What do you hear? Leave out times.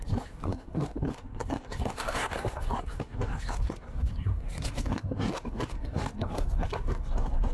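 Frost-covered ice chunks being bitten and crunched close to a clip-on microphone: a dense, unbroken run of crackles and snaps as the ice breaks between the teeth.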